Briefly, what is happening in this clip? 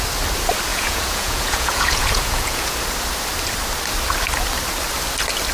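Shallow lake water splashing and sloshing as a large mirror carp is handled in a wet nylon carp sling.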